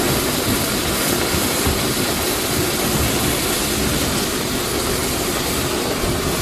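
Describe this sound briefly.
Robotic pulsed MIG (GMAW-P) welding arc, a steady hiss.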